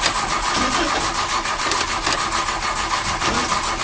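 A van's engine cranking on the starter motor in a steady, rapid churn without catching. The van won't start, which a passenger puts down to it not having been fuelled.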